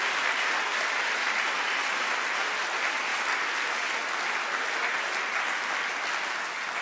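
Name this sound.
audience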